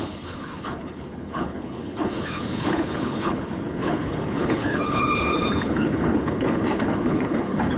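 Narrow-gauge goods wagons being shunted, rolling and clanking over the rails with irregular clicks and knocks and a couple of brief squeals about four and a half seconds in.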